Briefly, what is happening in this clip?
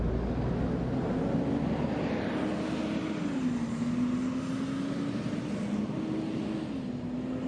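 Volvo B7TL double-decker bus pulling away and driving off.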